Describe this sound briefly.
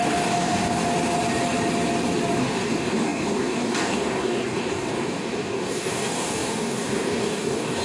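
Indian Railways express train passing close by behind an electric locomotive: a steady rumble of the coaches rolling over the rails.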